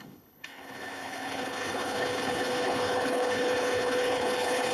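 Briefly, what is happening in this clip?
Light clicks and taps of small wooden pieces being handled.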